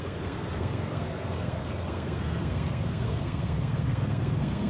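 Steady outdoor background noise with a low rumble, growing a little louder near the end; no monkey calls stand out.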